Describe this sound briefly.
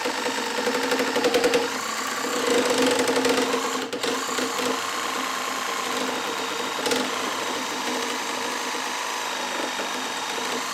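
Milwaukee 2621-20 brushed cordless reciprocating saw with a wood-and-nail blade, cutting through a 6x6 timber post. The motor runs steadily under load, its pitch wavering slightly as the blade bites into the wood.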